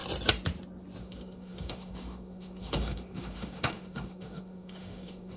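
Hand-handling noises of small crafting items: a brief rustle at the start, then scattered light clicks and taps a second or so apart, over a steady low hum.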